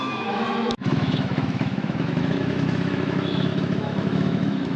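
Brief devotional singing that cuts off about a second in, followed by a small engine running steadily with a fast, even pulse, amid street traffic noise.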